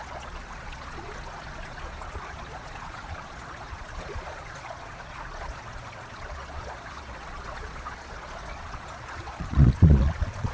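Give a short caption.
Shallow river running over stones: a steady rushing hiss.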